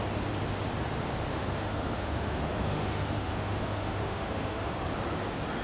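Outdoor woodland ambience: a steady low hum and hiss, with a few faint, short, high chirps scattered through it.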